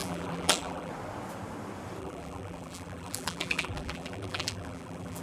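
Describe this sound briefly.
Irregular sharp clicks over a low steady hum.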